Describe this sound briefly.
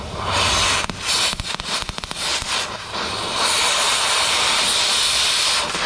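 Oxy-acetylene cutting torch: the preheat flame burning steadily.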